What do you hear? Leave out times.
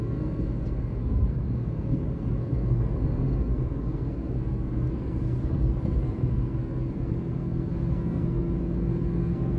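Car at highway speed heard from inside the cabin: steady road and tyre rumble under the engine's drone.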